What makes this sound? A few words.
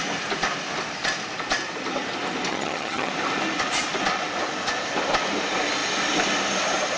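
diesel train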